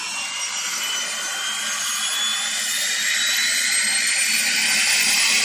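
Military helicopter spooling up on the pad: the turbine whine rises slowly and steadily in pitch, over a rushing engine and rotor noise that grows gradually louder.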